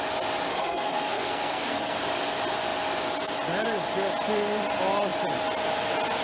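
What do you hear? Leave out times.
Homemade propane micro jet burner running steadily, a high-velocity air jet swirling air and propane through its small red-hot chamber: a loud, even rushing hiss with a steady hum of several tones underneath.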